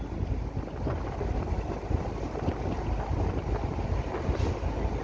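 Wind buffeting the microphone through an open window of a moving car, a loud, uneven low rumble, with the car's road noise beneath it.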